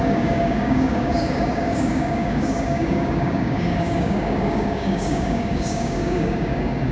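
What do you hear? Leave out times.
NS intercity train of double-deck coaches rolling through an underground station, with steady rumble and rail noise.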